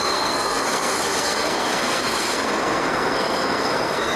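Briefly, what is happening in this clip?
R46 subway train running into a station: a steady, loud rumble of steel wheels on rail, with high-pitched wheel squeals that come and go over it.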